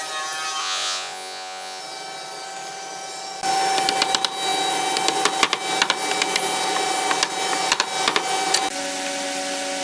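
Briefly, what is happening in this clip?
Bench work on a small wooden frame.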